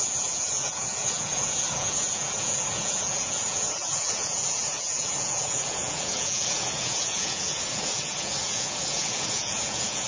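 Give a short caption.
Welding torch hissing steadily as it heats the body of a cast-iron Record 010 rebate plane, which is clamped bent slightly past flat against a straight steel bar so that it sets straight as it cools.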